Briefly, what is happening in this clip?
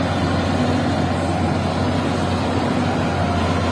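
Volvo crawler excavator's diesel engine running steadily.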